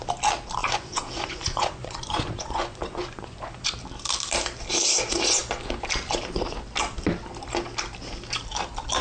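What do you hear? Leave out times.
Close-miked biting and chewing of crisp unripe green mango, with many sharp crunches in irregular succession.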